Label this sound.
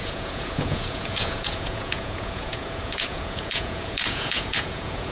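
clicks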